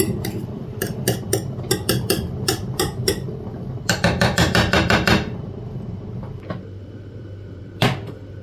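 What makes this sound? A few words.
whisk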